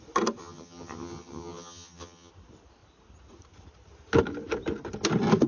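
Plastic clicks, knocks and scrapes of a Ram Promaster van's tail-light housing and its mounting clips being handled by hand. There is a sharp click about half a second in and a cluster of knocks and rattles near the end.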